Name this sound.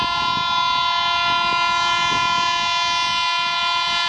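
train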